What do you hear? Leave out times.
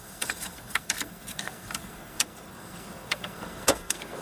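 Irregular sharp clicks and knocks of the tilt-wheel lever being worked off a 1996 Chevrolet Suburban's steering column, where it is held on by a tight clip.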